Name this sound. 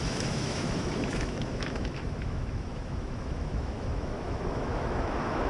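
ocean waves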